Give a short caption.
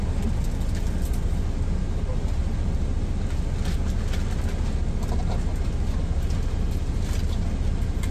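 A steady low rumble runs underneath, with scattered small clicks and crinkles from a plastic zip bag being handled.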